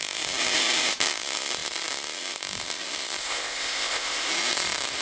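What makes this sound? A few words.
welder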